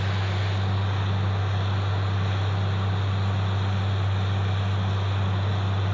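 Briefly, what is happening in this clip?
Truck-mounted borewell drilling rig running steadily, its engine and air compressor giving a constant low hum under a wide even noise.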